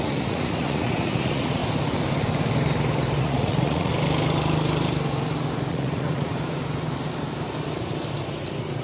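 A motor engine running steadily with a low hum, growing louder toward the middle and then easing off.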